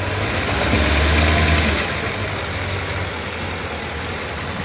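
1971 Maserati Indy 4700 America's 4.7-litre V8 running at idle. About a second in it briefly rises in pitch and level, as the revs are lifted, then settles back to a steady idle.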